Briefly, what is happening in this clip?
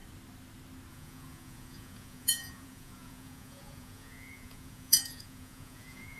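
Pearl beads clinking against a plate as they are picked out for stringing.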